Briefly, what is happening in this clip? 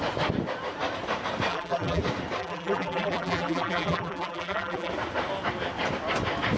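Narrow-gauge passenger train rolling along, its wheels clicking quickly and steadily over the rail joints under a constant rumble, heard from an open-sided car.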